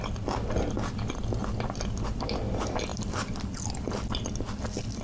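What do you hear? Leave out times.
A person biting and chewing crunchy food, with many small crunches and clicks.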